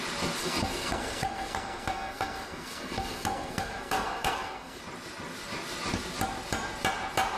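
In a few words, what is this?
power hammer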